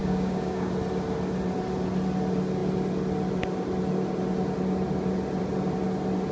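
Steady hum and hiss of running bench test equipment (an HP 54110D digitizing oscilloscope and a function generator), its cooling fan and mains hum droning evenly. One faint click about three and a half seconds in.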